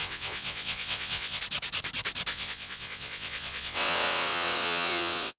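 Sandpaper rubbing back and forth on a carved wooden lure body in quick, even strokes, about ten a second. About three and a half seconds in, this gives way to a steady, unbroken rasp, which then cuts off abruptly.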